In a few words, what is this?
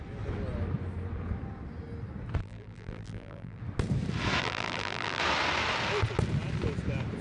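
fireworks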